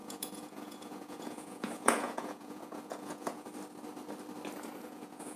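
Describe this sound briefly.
Small screwdriver working a terminal screw on a plastic two-way switch, with scattered clicks and scratches as the wire and switch are handled.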